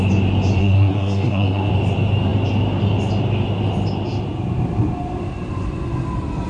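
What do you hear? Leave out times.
A Guangzhou Metro Line 1 Adtranz-Siemens A1 train's GTO-VVVF traction inverters and motors, heard from inside the car. A multi-tone whine climbs in pitch over a deep hum as the train gathers speed.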